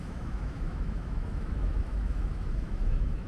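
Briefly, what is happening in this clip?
Busy city street ambience.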